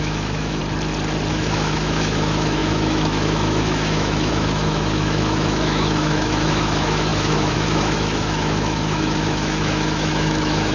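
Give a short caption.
Small outboard motor running steadily as the boat trolls, with water rushing past the hull.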